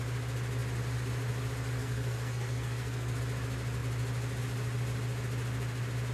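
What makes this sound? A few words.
electric motor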